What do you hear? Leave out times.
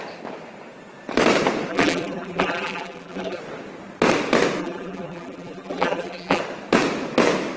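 Aerial fireworks going off: a long, irregular run of sharp bangs, often two or three in quick succession, each dying away quickly.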